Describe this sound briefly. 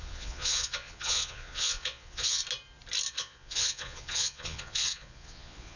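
Hand ratchet wrench clicking in quick runs as a bolt is worked on the front brake assembly.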